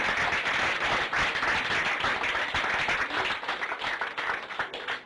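A small group applauding, many hands clapping together; the clapping thins out and dies away near the end.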